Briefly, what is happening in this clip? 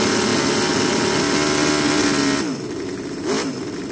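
HL VX-800 scale model V8 petrol engine running and being revved up and down by hand on the throttle.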